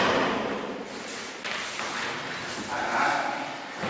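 A body hitting the padded practice mat as the thrown partner takes a breakfall (ukemi): one loud thud right at the start, followed by softer bumps and movement on the mat as the throw is repeated.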